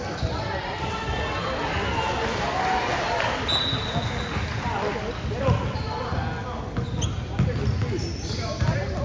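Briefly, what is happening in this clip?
A basketball dribbling and bouncing on a gym floor amid spectators' chatter, echoing in a large hall. Four short, shrill tones are spread through it.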